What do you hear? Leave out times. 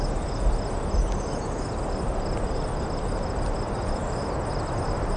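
Crickets chirping in a steady, even pulse over a low hum of distant road traffic. Occasional sudden low thumps stand out as the loudest sounds.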